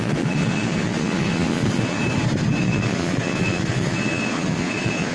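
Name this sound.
reversing alarm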